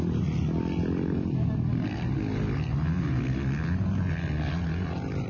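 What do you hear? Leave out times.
Motocross bike engines racing, their pitch rising and falling as the riders work the throttle.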